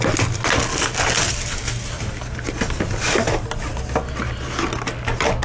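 A cardboard trading-card hobby box and its foil-wrapped packs being handled and opened by hand: scattered taps and clicks, with a short crinkly rustle about three seconds in, over a low steady hum.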